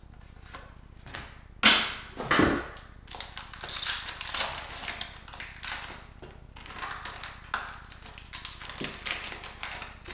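Trading-card pack wrapper crinkling and rustling as hockey cards are pulled out and handled. Two loud crackles come about one and a half to two seconds in, then a long run of irregular rustling.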